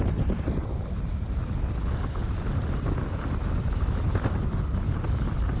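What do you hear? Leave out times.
Wind buffeting the camera's microphone and a Lindauer Top sledge's runners scraping steadily over packed snow during a fast descent.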